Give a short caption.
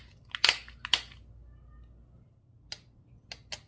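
Slime with mini balls mixed in, being squished and stretched by hand, giving irregular sharp pops, crackles and crunches.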